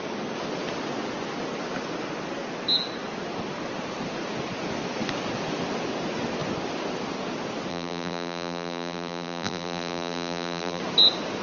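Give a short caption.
Steady rushing noise of beach surf and wind on the microphone.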